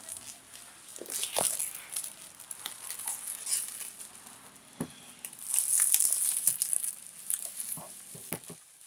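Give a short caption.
Clear plastic shrink wrap being peeled off a cardboard box and crinkled in the hands, in irregular crackles, with a few sharp knocks as the box is handled.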